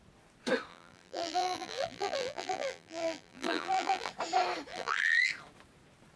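A baby laughing in a string of short, hearty giggles, with a loud, high, rising squeal about five seconds in.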